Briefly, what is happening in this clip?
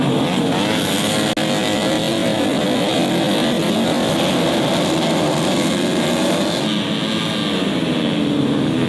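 Racing underbone motorcycles at high revs passing close by.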